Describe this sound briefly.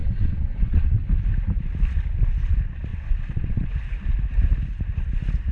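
Wind buffeting the microphone in a heavy low rumble, over water sloshing and splashing around legs wading through shallow lagoon water.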